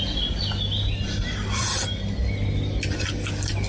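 A brief slurp about one and a half seconds in as beer sauce is sipped from a metal ladle, followed by a few light clicks, with faint birdsong behind.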